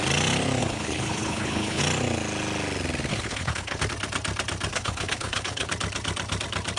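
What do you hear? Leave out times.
Kubota Z482 twin-cylinder turbo-diesel in a converted Honda Superdream motorcycle starting almost at once after preheat and idling with a knocking diesel clatter.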